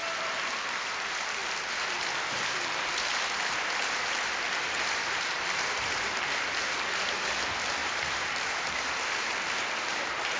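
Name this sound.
audience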